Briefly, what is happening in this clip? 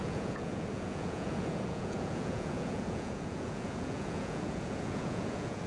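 Ocean surf breaking and washing in, a steady rushing noise with no let-up.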